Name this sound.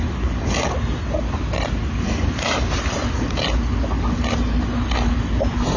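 cow grazing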